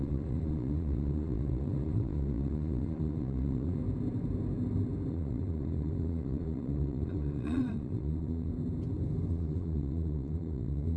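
Steady low rumble of a car's road and engine noise, heard from inside the cabin while driving, with a brief short sound about seven and a half seconds in.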